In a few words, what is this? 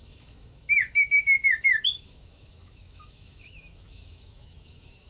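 iora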